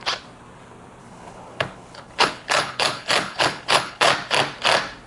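Makita cordless impact driver hammering on the 5 mm hex bolt of a KYMCO KRV180's handlebar-end weight to loosen it. It goes in a regular run of sharp rattling bursts, about three a second for a couple of seconds, with two more near the end. A few lighter clicks come before it.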